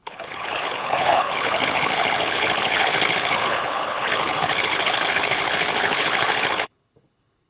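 Electric hand mixer running, its twin wire beaters whisking egg batter in a stainless steel bowl. After a brief click it runs steadily for about six and a half seconds, then stops suddenly.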